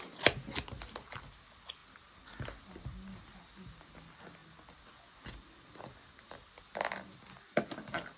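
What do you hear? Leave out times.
Cardboard box of a 3x3 speed cube being handled and opened by hand.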